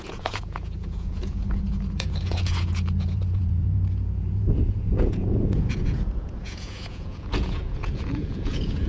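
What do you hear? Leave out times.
Low rumble and scraping handling noise from a carried camera, with scattered clicks.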